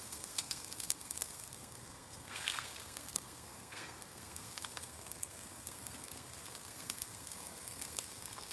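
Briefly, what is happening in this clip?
Charcoal grill (shichirin) with chicken gizzard skewers: faint crackling over a soft hiss.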